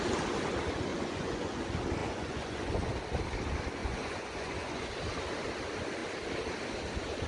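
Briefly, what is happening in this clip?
Ocean surf washing ashore in a steady wash, with wind rumbling unevenly on the phone's microphone.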